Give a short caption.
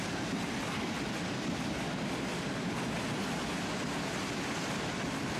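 Freight train of tank wagons hauled by an E182 electric locomotive rolling past, the wheels clicking over the rail joints.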